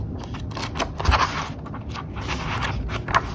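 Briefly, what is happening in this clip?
Paper pages of a Traveler's Notebook planner insert being turned and handled: soft scratchy rustles and small taps.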